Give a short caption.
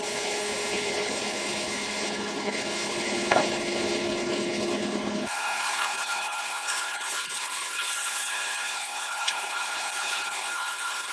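Planer thicknesser running in surface-planing mode, its cutter block taking shallow cuts off a sapele board pushed across the bed: a loud, steady machine whine with cutting noise.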